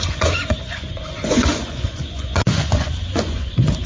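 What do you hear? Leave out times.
A large knife chopping into the fibrous husks of green coconuts: sharp, irregular chops, often several in quick succession.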